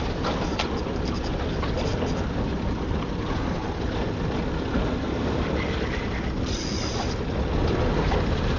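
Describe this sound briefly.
Steady wind rushing over the microphone together with sea water washing around a small aluminium boat's hull.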